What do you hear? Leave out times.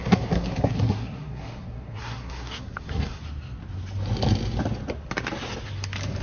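Hand tools working on metal as the oil-change fittings are tightened back down: scattered light clicks and a few louder knocks, over a steady low hum.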